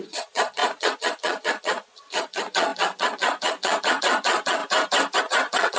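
Pencil scratching on drawing paper in quick, even back-and-forth shading strokes, about five a second, with a brief pause about one and a half seconds in.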